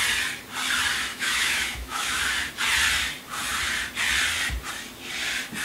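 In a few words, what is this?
hand rubbing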